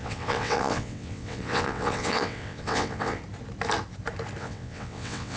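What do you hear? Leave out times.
Clear plastic zip envelopes in a ring binder crinkling and rustling as they are handled and the pages are turned, in irregular short strokes with a few sharper taps.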